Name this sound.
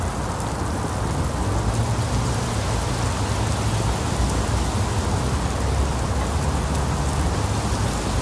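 rain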